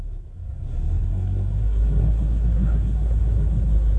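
Car engine and road noise swelling over about the first second, then running steadily as a low drone.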